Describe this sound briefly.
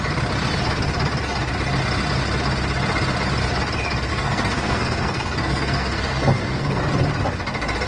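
The AEC 9.6-litre six-cylinder diesel engine of a London RT double-decker bus, running steadily as the bus drives along.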